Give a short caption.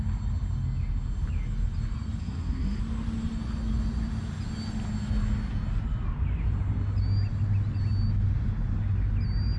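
Small RC model plane's motor and propeller humming as it flies.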